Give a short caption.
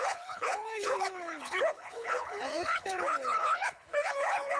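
Several dogs whining and yowling, drawn-out calls that slide up and down in pitch and overlap one another, with a few short yips. It is the vocal 'talking' of excited dogs; one is called really talkative.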